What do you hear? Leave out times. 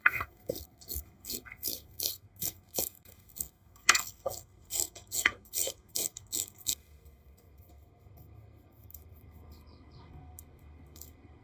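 Food-preparation handling sounds.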